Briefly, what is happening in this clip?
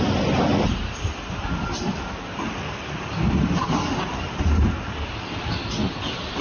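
Steady, dense running noise of an automatic edible-oil bottle filling line: conveyors and pneumatic machinery working together.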